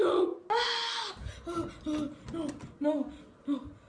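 A person's voice without words: a loud held cry about a second in, then a string of short, choppy hiccup-like sounds, about three a second, trailing off near the end.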